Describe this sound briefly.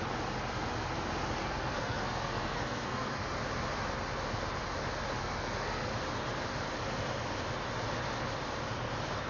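Steady rush of engine, propeller and airflow noise inside the cabin of a Zenair CH-300 light aircraft with a Lycoming O-320 four-cylinder engine and two-blade metal propeller, on final approach.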